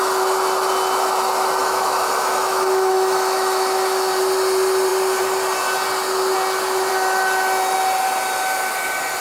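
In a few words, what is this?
router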